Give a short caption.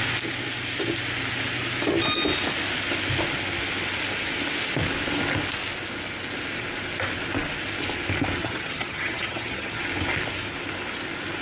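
Soup boiling in a stainless steel stockpot, a steady bubbling hiss, with a spoon stirring and knocking against the pot in scattered clinks and taps.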